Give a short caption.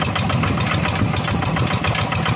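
Kubota single-cylinder diesel engine of a two-wheel hand tractor running steadily under load while its plough and cage wheels work through a muddy rice paddy, a fast, even chugging.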